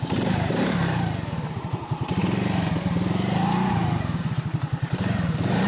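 Alpha-type horizontal single-cylinder four-stroke moped engine running at idle on the stand, a steady rapid pulse, with a clunk as the gearbox is clicked into gear and a slight rise in engine note partway through.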